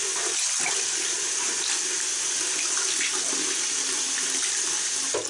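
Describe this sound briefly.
Water from a washbasin mixer tap running steadily into the bowl and down the drain, which now takes it freely after being cleared with a wire.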